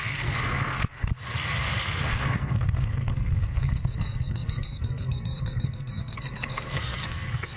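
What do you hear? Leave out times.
Freefall wind buffeting a skydiver's camera microphone: a loud, steady rush of wind noise.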